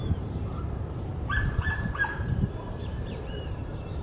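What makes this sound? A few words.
dog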